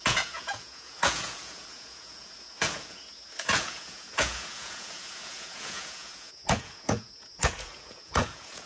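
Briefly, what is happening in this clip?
Repeated chopping.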